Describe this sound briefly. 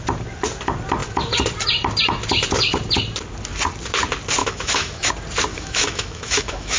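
Cleaver chopping chillies and other vegetables on a thick wooden chopping board.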